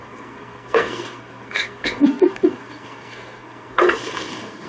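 A plastic cup knocking and clattering on a hardwood floor as a cat bats and pushes it: a sharp knock about a second in, a quick run of smaller knocks around two seconds, and another sharp knock near four seconds.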